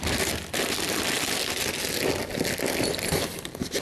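Plastic packaging crinkling and rustling as it is handled, in irregular bursts, with a light knock near the end.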